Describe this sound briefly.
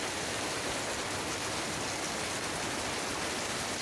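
Heavy rain falling steadily on trees and leaves, with water pouring off the edge of a plastic sheet overhead.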